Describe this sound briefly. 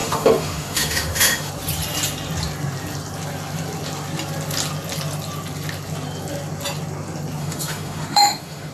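Wooden spatula knocking and scraping against a black nonstick kadhai as a thinned chicken curry gravy is stirred.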